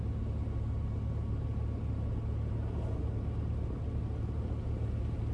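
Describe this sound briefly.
Porsche 914's air-cooled flat-four engine and road noise heard from inside the cabin while cruising, a steady low drone.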